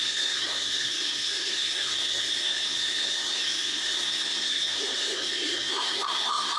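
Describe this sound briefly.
Asian barred owlet calling.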